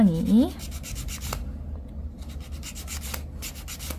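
Wooden emery board nail file rubbing in short repeated strokes along the side of a silk-wrapped fingernail coated in cured base gel, filing down the raised step at the silk's edge.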